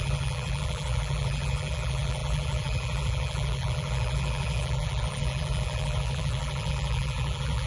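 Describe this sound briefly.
A 275 kVA diesel generator set running at a steady speed: a loud, even engine drone that does not change.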